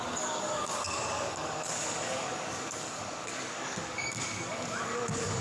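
Badminton rally: sharp racket strikes on the shuttlecock about once a second, mixed with short squeaks of court shoes on the floor.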